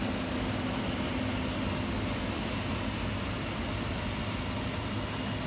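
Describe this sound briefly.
Steady, loud engine drone and machinery noise of a combine harvester cutting wheat close by.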